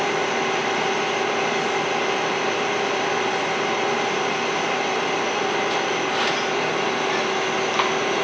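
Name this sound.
testing machine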